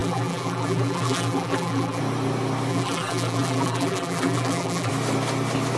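A steady hum with several pitched tones runs throughout. Over it, toilet paper rustles faintly a couple of times as a cat paws it off the roll.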